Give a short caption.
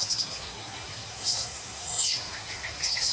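Small birds chirping and calling again and again: short high chirps with a few lower trills, over a steady low background rumble.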